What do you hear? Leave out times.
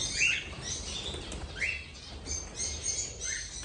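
Aviary full of zebra finches and cockatiels: many birds chirping and calling together, with a run of short upward-sweeping calls and wings flapping.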